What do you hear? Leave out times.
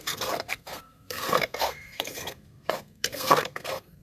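A metal spoon stirring curry gravy in an unglazed clay pot, scraping the pot's sides and bottom in a run of irregular, rasping strokes.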